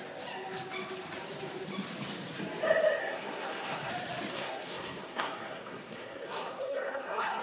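Two puppies, a West Highland White Terrier and a Havanese, playing rough, with short dog vocal sounds and scattered clicks of scuffling, the loudest about two and a half seconds in.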